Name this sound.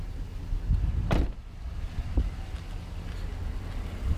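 van door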